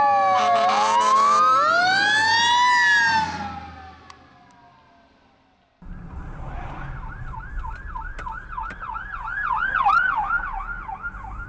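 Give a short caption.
Emergency vehicle sirens in a run of short clips. First comes a loud wail sweeping slowly up and down in pitch.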